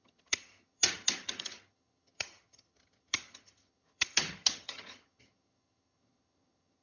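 Metal scissors snipping, about six sharp clicks, some trailed by a short rattle, then stopping about five seconds in.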